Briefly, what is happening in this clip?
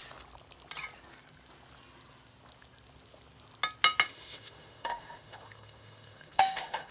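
Metal spatula and cookware clinking and knocking against a large metal cooking pot a dozen or so times, in short clusters, over a steady low hum.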